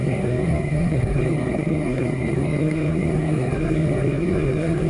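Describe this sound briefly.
Suzuki M800 V-twin motorcycle engine running at road speed, with wind noise over the mounted camera.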